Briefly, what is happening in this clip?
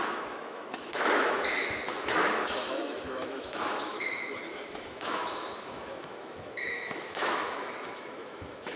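Squash rally.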